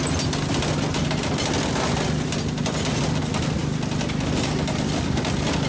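Ride-on miniature railway train running along the track: a steady engine hum with frequent rapid clicks and rattles from the moving train.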